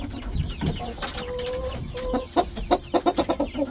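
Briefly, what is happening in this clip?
A flock of chickens clucking and giving short soft calls while settling on the roost.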